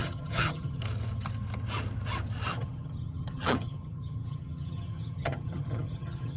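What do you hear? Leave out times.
Traxxas TRX4 RC rock crawler's electric motor and drivetrain running with a steady low hum as it crawls over rocks. Its tyres and chassis scrape and knock against the stones now and then.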